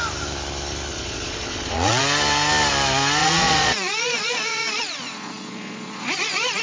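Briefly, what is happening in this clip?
Stihl MS 170 chainsaw, a small two-stroke, revving again and again as it cuts through brush and small saplings. Its pitch sweeps up and down with each blip of the throttle.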